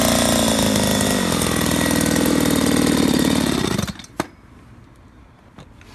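Two-stroke chainsaw engine coming down from cutting revs and running at low speed, then shut off abruptly about three and a half seconds in. A single sharp knock follows just after it stops.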